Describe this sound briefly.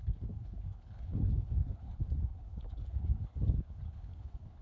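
Small garden fountain trickling and splashing, with a heavy low rumble that comes and goes over it.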